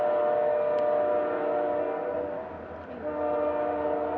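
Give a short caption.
Diesel locomotive air horn sounding a loud multi-note chord in two long blasts.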